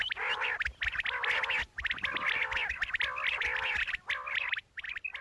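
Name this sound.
quail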